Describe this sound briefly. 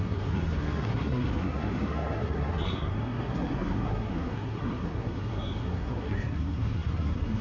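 Street traffic of small motor scooters running past at close range.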